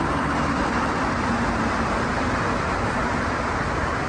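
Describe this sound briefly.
Steady rushing rumble of a rubber-tyred Montreal metro train in the station below, slowly fading.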